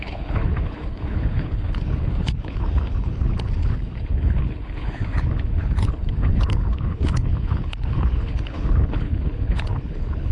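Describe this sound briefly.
Wind buffeting the microphone of a mountain bike moving fast along a trail, with the bike clicking and rattling over bumps.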